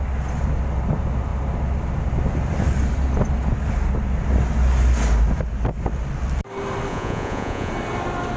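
Wind buffeting the microphone: a low, gusty rumble with a few knocks. It cuts off suddenly about six and a half seconds in, and a steadier, quieter background follows.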